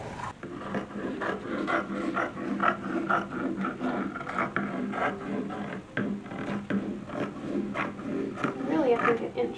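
Fabric shears snipping through sheer organdy and its pinned paper pattern, a run of short cuts at an uneven pace with rustling of the paper and cloth.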